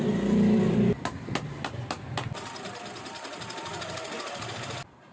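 A low steady hum, then a quick run of about six sharp knocks. Then an industrial sewing machine runs steadily while stitching a leather chappal sole, and cuts off abruptly near the end.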